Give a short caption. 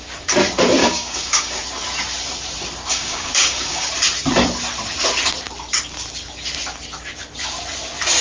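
Scattered clinks and knocks of dishes and utensils being handled, a handful of separate strikes.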